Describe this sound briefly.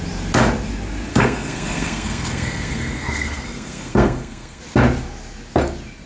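Heavy meat cleaver chopping chicken pieces on a thick wooden log chopping block.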